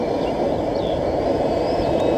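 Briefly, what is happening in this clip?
Model jet's gas turbine engine running on the ground.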